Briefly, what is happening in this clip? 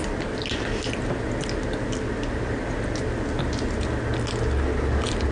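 Capuchin monkey eating banana: soft, irregular chewing and mouth clicks.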